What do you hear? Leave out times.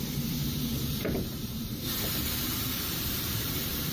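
Test pressure of about 300 psi hissing out of a car AC system through the gauge manifold as its valve is opened to vent it, after the system held pressure with no leak.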